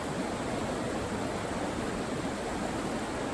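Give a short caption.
Fast, shallow river rapids rushing over rocks: a steady, even wash of white water.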